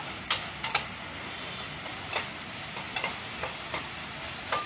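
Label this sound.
frying pan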